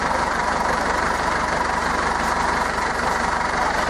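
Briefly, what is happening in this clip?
Tractor engine idling steadily, a constant low drone with a fast even pulse.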